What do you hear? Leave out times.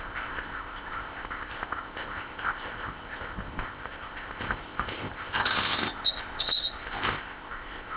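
VEX Robotics Gear Racer rubber-band car: faint clicks from its plastic gear train as it is wound.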